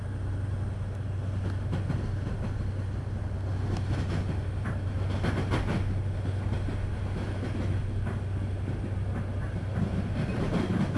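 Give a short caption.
Passenger train running at speed, heard from inside the carriage: a steady low hum under wheel-and-track noise, with a few louder clatters along the way.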